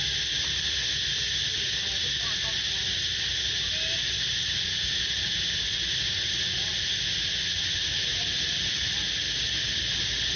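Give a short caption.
Steady high-pitched drone of insects calling in the surrounding trees.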